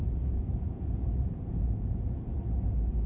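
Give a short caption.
Laden 2007 Scania R480 truck on the move: steady engine drone and deep road rumble, with no gear changes or revving.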